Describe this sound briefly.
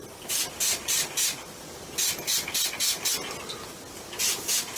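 Hand-pump plastic spray bottle misting water onto a wet watercolour wash.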